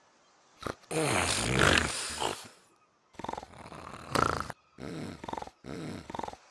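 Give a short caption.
A man's voice growling and barking like a dog.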